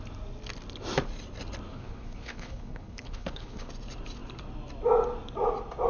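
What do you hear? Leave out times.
Eating at the table: chopsticks clicking and tapping against a styrofoam takeout box, with chewing.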